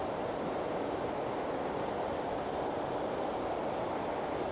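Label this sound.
stream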